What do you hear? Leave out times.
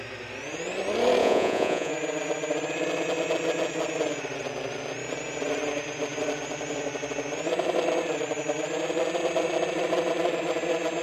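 The motors and propellers of a 10-inch freestyle FPV quadcopter whirring, the pitch rising and falling with the throttle.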